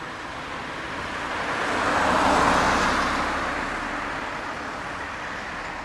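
A road vehicle passing close by: a rushing noise that swells to a peak about two and a half seconds in and then fades, over a steady rumble of distant traffic and jet noise.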